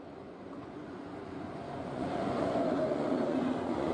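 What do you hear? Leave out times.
DB class 401 ICE 1 high-speed train approaching and passing at speed.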